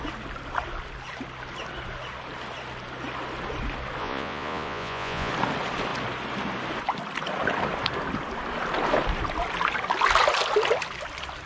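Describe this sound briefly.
Sea water washing and splashing against the shore.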